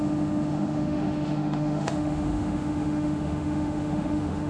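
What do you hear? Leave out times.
Bosch Serie 6 washing machine (WAT28490NL) spinning its drum on a spin-only cycle, the load pressed against the drum wall: a steady motor hum with drum rush that holds a constant pitch.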